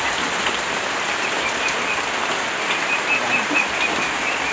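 Steady rain falling, an even hiss throughout, with a faint series of short high notes around the middle.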